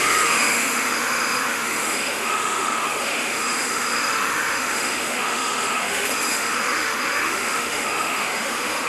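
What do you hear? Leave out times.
Corded stick vacuum cleaner running steadily on carpet, with a faint high motor whine, its powered brush head pushed back and forth.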